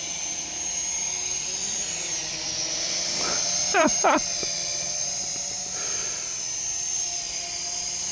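Small toy quadcopter's propellers whining steadily and high-pitched as it hovers and manoeuvres, the pitch wavering slightly with throttle. Two short pitched sounds come close together about halfway through.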